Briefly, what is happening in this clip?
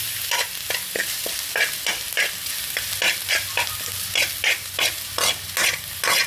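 Minced garlic sizzling in hot oil in a metal wok.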